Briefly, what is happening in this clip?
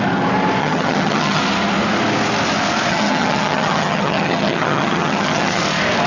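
A pack of Pure Stock race cars' engines running hard as the field laps the oval, a loud, steady mix of several engines at once.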